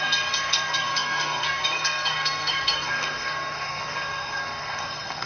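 Railroad crossing bell ringing rapidly, about five strikes a second. The strikes stop about three seconds in and the ringing dies away.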